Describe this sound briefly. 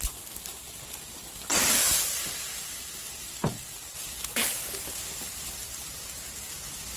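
A flaring charcoal fire in a grill bowl being put out.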